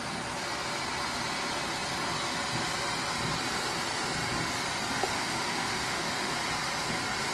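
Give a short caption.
Lampworking torch flame hissing steadily as glass is heated in it.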